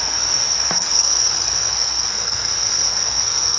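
Crickets trilling in a steady high-pitched chorus, with one faint tap about a second in.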